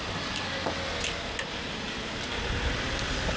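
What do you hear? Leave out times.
Raw eggs being cracked one after another into small egg-bread tins: sharp, irregular clicks and taps of shell and metal. Street traffic hums underneath.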